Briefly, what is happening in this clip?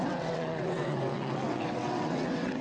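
American Le Mans Series race cars' engines heard from trackside, rising and falling in pitch through the gears as they accelerate and brake past, several cars overlapping at once.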